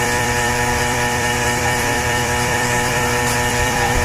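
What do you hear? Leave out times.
A steady electrical hum, several fixed tones over an even hiss, unchanging throughout.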